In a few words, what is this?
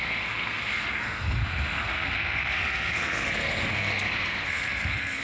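road traffic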